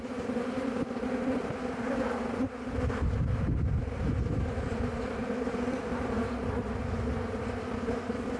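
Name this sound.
honeybees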